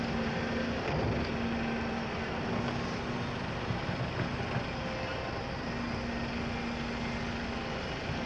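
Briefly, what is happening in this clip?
Volvo EC300 excavator's diesel engine running under load, its tone coming and going as it works.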